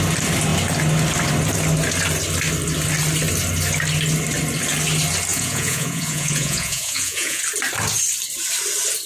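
Tap water running into a steel kitchen sink while raw chicken pieces are washed by hand in a plate, with scattered small clicks and splashes. The running water stops about seven seconds in, leaving a few clicks.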